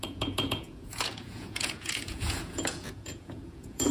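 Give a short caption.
Small metal spoon clicking and scraping against a small ceramic dish and a paper packet while gold powder is spooned out, with light paper rustling. The busiest, loudest run of quick taps.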